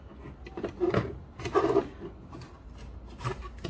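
A PCI video card being pushed and rocked into a motherboard's plastic PCI slot: two clusters of clattering knocks and scrapes about one and two seconds in, then a few lighter clicks near the end.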